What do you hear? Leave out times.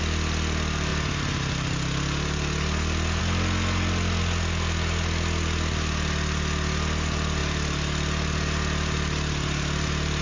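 Small single-cylinder Suzuki 2 hp edger engine running on a swapped-in Briggs & Stratton carburetor, its speed rising and falling repeatedly as it surges. The surge comes from a makeshift throttle hookup that is not yet set right.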